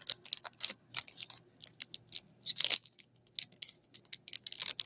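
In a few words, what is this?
card pack wrapper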